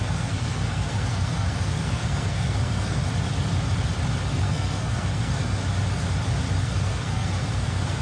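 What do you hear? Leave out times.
A steady low rumble with a faint even hiss above it, unchanging throughout.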